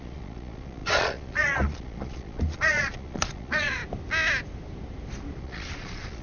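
Crow cawing faintly in a short series of about five harsh calls, starting about half a second in.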